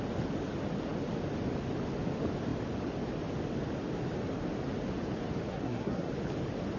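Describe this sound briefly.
Fast river water rushing and churning past a concrete wall: a steady, even wash of noise.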